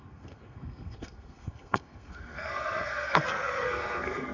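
A horse whinnies in one wavering call lasting about two seconds, starting a little past halfway. A few sharp knocks come before it.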